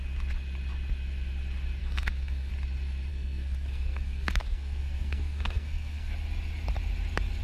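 A light helicopter's engine and main rotor running steadily on the ground, heard from inside the cockpit as a loud, deep drone with scattered sharp clicks.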